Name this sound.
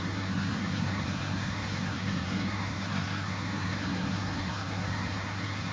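belt grinder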